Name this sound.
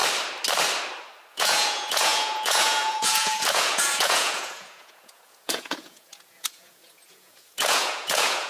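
handgun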